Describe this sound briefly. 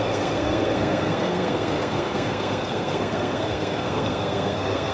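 Steady din of a large, busy exhibition hall, with a thin high whine held throughout.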